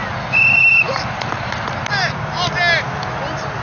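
A referee's whistle blown once, a short trilled blast about half a second in. Scattered shouting voices of players and spectators follow, with a few sharp clicks.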